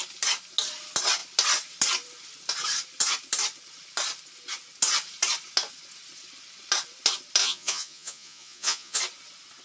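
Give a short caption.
Chopped red onion frying in hot oil in an aluminium wok.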